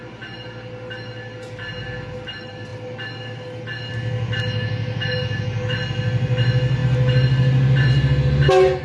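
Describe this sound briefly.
Metrolink diesel commuter train arriving.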